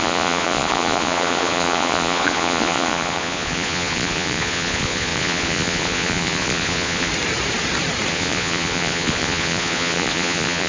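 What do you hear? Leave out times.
A creek running high after rain: a steady rush of water.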